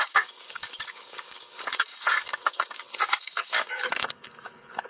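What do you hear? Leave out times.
Irregular metallic clinks and rattles of lathe tooling being handled as a boring bar is fitted and adjusted in a quick-change tool holder on the tool post.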